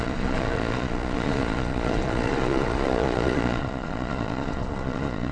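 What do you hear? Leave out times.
Electric train running at speed, heard from inside the car.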